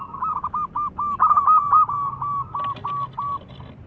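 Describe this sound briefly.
Zebra dove (perkutut) singing.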